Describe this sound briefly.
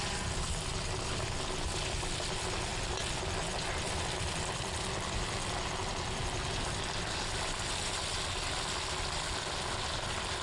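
Coconut-pulp fritter batter sizzling steadily in hot oil in a wok as spoonfuls are dropped in to deep-fry.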